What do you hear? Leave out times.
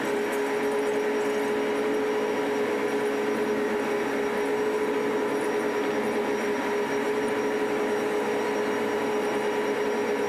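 Steady machinery drone of a large car ferry heard from its open upper deck: a constant hum with one strong mid-pitched tone over a low rushing noise, as the ship manoeuvres slowly to dock.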